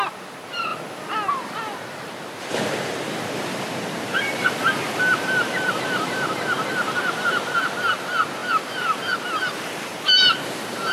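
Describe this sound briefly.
Birds calling.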